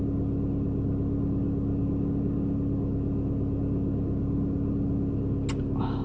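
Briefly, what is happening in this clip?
Car engine idling, a steady low hum heard from inside the cabin.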